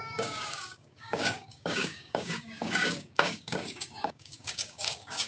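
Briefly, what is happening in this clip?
Large knife scraping scales off a whole fish on a wooden cutting board: a run of quick, irregular scraping strokes and knocks.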